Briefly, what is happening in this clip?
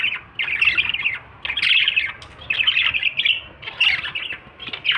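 Budgerigars calling.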